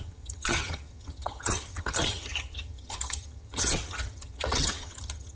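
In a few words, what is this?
slime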